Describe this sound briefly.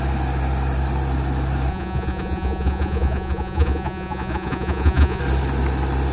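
Heavy diesel engine of earthmoving machinery running steadily at an unchanging engine speed.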